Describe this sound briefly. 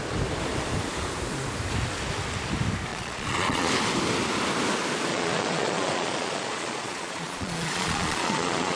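Small ocean waves breaking and washing through shallow surf, with wind buffeting the microphone.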